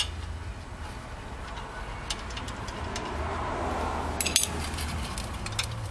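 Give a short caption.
Hand tools clinking and scraping against the metal of a VW GTI's rear brake caliper.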